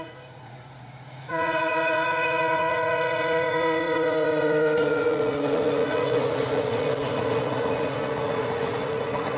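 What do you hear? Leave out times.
Passenger train's locomotive horn giving two short blasts.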